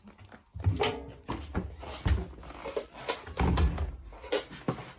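Several dull thumps and knocks against a front-loading washing machine, the loudest a little past halfway.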